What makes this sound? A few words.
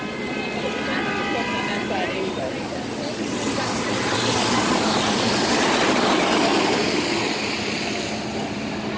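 bus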